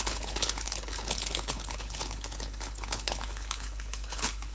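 Crinkling of plastic packaging being handled, a dense run of small irregular crackles.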